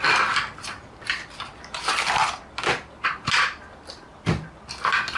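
A series of short rustles and light clatters as paper and small tools are handled on a tabletop.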